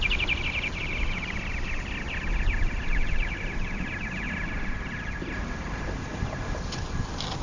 Very thin ice on the lake and the motorcycle in distant landscape
okres Praha-východ, Střední Čechy, Česko, 6 January